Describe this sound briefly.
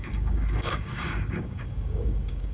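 A few faint, scattered clicks and scrapes: the bamboo handle of a brush prying at the lid of a small plastic glue container to get it open.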